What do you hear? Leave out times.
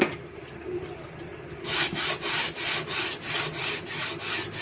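The edge of a melamine-faced particle board door panel being filed by hand.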